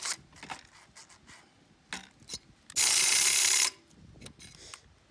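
Small 12-volt cordless drill pushing a 12 mm bit through a motorcycle exhaust muffler's end cap, struggling with the big bit. Scattered clicks and ticks, then a loud burst of drilling lasting about a second, about three seconds in.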